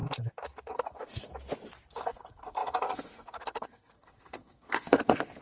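Irregular light clicks and scrapes of metal hardware as a nut is tightened down on a motor mounting bolt.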